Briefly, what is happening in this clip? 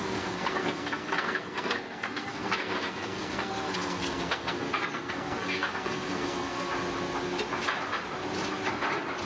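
Heavy diesel engines running with a steady hum.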